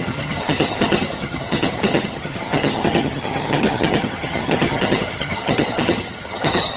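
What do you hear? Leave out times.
JR East E231 series 1000 electric commuter train passing while accelerating, its wheels clacking over rail joints in rapid clustered beats as each bogie crosses.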